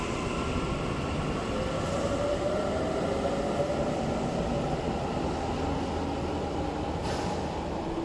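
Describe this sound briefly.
A subway train departing an underground platform.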